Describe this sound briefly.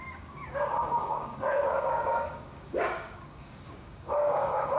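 Newborn husky puppies whimpering in short pitched cries.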